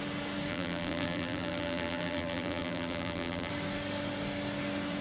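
Steady mechanical hum, a low tone with a higher overtone, over a constant hiss.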